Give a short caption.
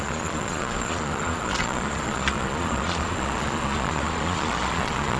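Footsteps brushing through grass, with a few faint crunches, over a steady rushing noise that slowly grows louder.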